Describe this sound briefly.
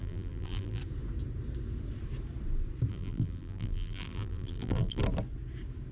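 Small metal clicks and clinks as snap ring pliers and loose gears are worked on a YZ250F dirt bike engine's transmission shaft.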